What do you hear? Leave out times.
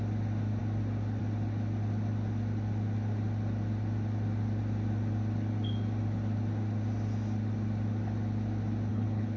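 A steady low electric motor hum that holds unchanged throughout.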